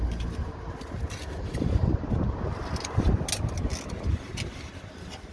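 Wind buffeting the microphone as a steady low rumble, with a few light clicks and rustles from handling close by.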